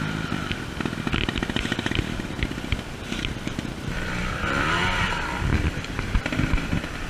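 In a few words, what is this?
motorcycle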